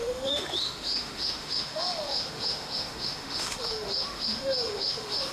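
A bird calling in a long, even series of short high notes, about four a second, starting about half a second in, with faint human voices underneath.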